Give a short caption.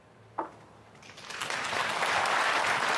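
Snooker cue tip striking the cue ball and the cue ball clicking into the object ball, a sharp double click.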